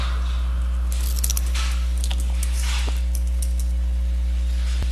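Computer keyboard keystrokes typing a short command, a scatter of light clicks over the first few seconds and a sharper click near the end, over a steady low hum.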